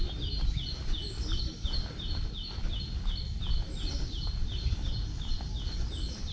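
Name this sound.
wildlife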